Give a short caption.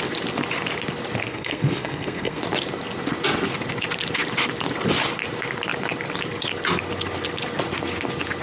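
Boston terrier gnawing on a boiled pork rib bone: irregular wet crunches and clicks of teeth on meat and bone.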